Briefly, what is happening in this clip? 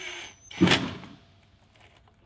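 Cordless drill driving the screws of a rope ladder step clamp in two short bursts, the motor winding up and slowing, to snug them into the clamp's brass threads. Each burst ends with a sharp knock.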